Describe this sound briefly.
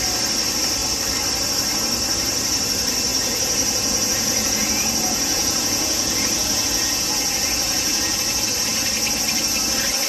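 Cicadas singing: a steady high-pitched buzz throughout.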